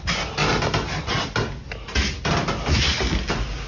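Irregular knocks, scuffs and rustling of someone moving about a cluttered shed.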